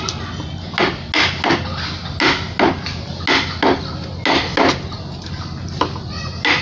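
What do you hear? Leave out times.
Wooden mallet striking the handle of a wood-carving gouge as it cuts into a wooden panel: sharp knocks, often in quick pairs, with short pauses between runs of strokes.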